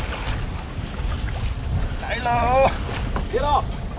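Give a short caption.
Wind buffeting the microphone on an open boat at sea: a steady low rumble, with a few short knocks along the way.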